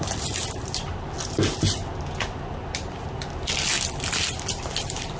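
Clear plastic packaging crinkling and rustling as it is handled, with two quick knocks about a second in.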